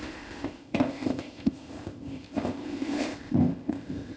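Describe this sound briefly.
Cardboard mailer box being handled and opened on a table: scattered knocks and rustles.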